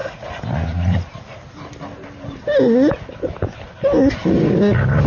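Dutch Shepherd puppies play-fighting with their mother: quiet low growls, and two short whines about three and four seconds in.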